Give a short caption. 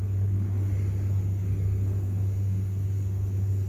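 A steady low hum.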